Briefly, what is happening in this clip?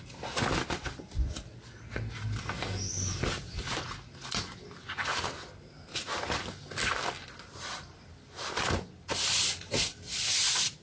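Paper rustling as notebook and textbook pages are turned and loose sheets are shuffled, in a string of short brushes and flutters with brief pauses between them.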